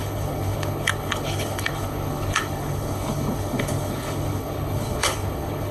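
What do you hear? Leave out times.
Samsung Galaxy Buds Live plastic charging case being handled.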